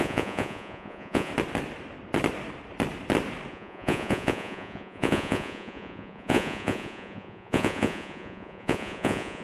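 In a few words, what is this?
fireworks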